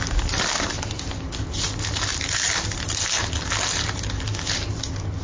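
Silver foil trading-card pack wrapper crinkling as it is torn open by hand, in a handful of short rustling bursts.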